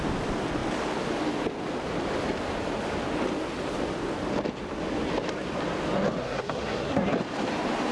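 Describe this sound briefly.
Breaking surf and choppy sea with wind buffeting the microphone, over the low drone of a center-console boat's twin outboard engines running through the waves.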